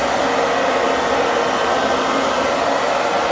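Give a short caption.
Handheld hair dryer running steadily, blowing across wet acrylic paint on a canvas.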